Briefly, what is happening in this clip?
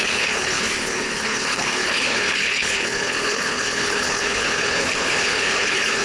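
Go-kart engine running under the onboard camera, its pitch rising and falling as the kart speeds up and slows through the corners, over a steady rushing noise. Louder hissy surges come and go a few times.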